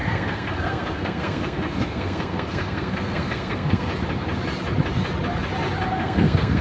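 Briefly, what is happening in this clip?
Suction-feed paint spray gun hissing steadily as it sprays paint, over a steady mechanical running sound.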